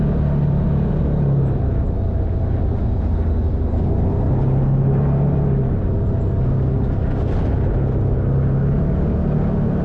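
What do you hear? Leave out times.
Side-by-side off-road vehicle's engine running while driving a rough dirt trail, its note going up and down with the throttle, with a few short knocks and rattles.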